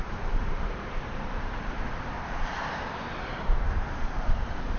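Gusty wind buffeting the microphone with an uneven low rumble. A rushing hiss swells and fades about halfway through.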